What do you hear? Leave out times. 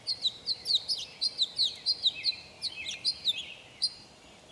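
Small songbirds chirping, many short, sharp high calls coming in quick runs, over a faint steady background hiss.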